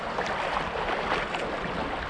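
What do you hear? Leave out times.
Steady splashing and trickling of water as a sea kayak is paddled under way: the paddle blades dip and pull through the sea and water washes along the hull.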